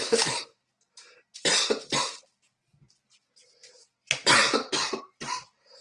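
A person coughing repeatedly, in three short fits of several hard coughs each.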